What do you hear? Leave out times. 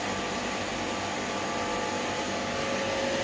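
Steady running hum and hiss of a 1993 Mazak Super Turbo X 510 Hi-Pro laser cutting machine, with faint steady tones under an even noise.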